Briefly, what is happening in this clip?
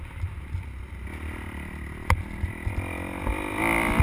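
Motocross bike engine heard from a camera mounted on the bike, revving up and down as the rider works the throttle, with frequent sharp knocks from the rough track.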